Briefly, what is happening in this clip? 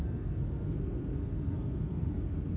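Steady low rumble of a Boeing 757 airliner in flight on its approach to land, engine and airflow noise as heard inside the passenger cabin.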